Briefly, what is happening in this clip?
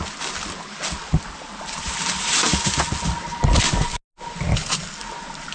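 Leaves and branches rustling, with twigs snapping and wood knocking, as saplings and poles are handled and set into a shelter frame.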